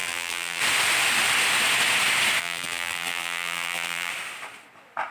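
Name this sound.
waterfall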